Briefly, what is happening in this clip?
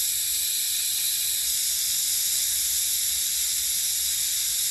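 Leftover compressed natural gas venting from a car's CNG cylinder through its degassing pipe: a steady, high-pitched hiss.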